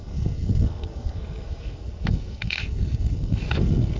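Wind buffeting the microphone with a low rumble, a single sharp click a little past halfway, and a pickup truck approaching on the road, growing louder near the end.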